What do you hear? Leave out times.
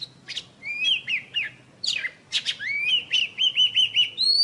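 Oriental magpie-robin singing: a long, varied run of whistled notes, slurred glides and chirps.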